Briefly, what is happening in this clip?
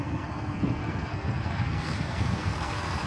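Trolley bus and a truck passing close by on the street, engines running in a dense steady rumble.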